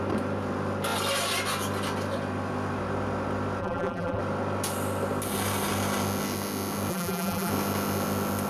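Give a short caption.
TIG welder arc hissing and crackling over a steady hum from the welding set.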